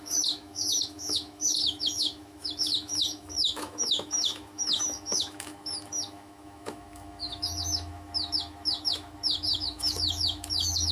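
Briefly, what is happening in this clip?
Baby chicks peeping almost without pause.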